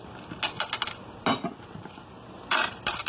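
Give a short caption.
Irregular sharp clicks and clinks of hands handling food and things in a metal baking pan, about seven or eight in all.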